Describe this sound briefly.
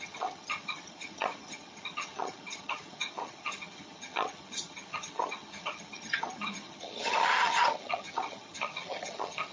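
Steady light ticking of a timepiece, a quick run of small clicks.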